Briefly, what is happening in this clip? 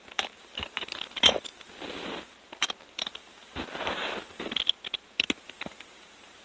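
A small LEGO car being handled and taken apart: scattered sharp plastic clicks and snaps of bricks.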